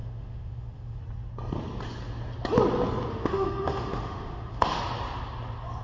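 Badminton rally: rackets striking the shuttlecock in a string of sharp, echoing cracks starting about one and a half seconds in, the loudest about four and a half seconds in, with shoes squeaking on the court floor between shots.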